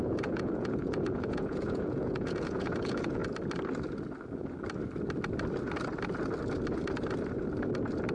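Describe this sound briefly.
Enduro mountain bike descending a rough, stony dirt trail at speed: a steady rumble of tyres over dirt and rock, with constant rattling and sharp knocks from the bike over the bumps.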